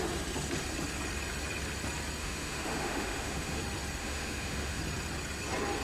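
Fidget spinner flicked with a sharp click just after the start, a smaller click following, then spinning with a faint steady whir.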